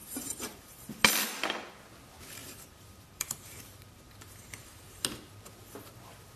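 Steel straightedge scraping and clinking against a log as it is shifted and set down. A short scraping rattle comes about a second in, then a few light clicks.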